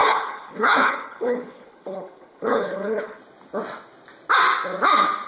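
A young puppy barking in a string of short, high-pitched barks and yips, about eight of them at irregular intervals.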